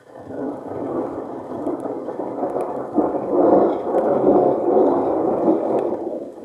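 Rolling thunder rumbling. It builds about half a second in, is loudest around the middle, and fades near the end with a couple of smaller swells.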